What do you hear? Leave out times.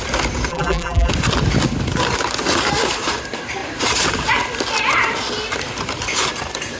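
Plastic blister-packed toy cars on cardboard cards being handled and shuffled inside a cardboard case: crinkling plastic and cardboard rustling with scattered clicks.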